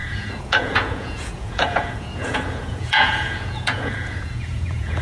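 Several sharp metallic clicks and knocks as a lock is hooked into the lock box on a steel bunker hatch, the loudest about three seconds in.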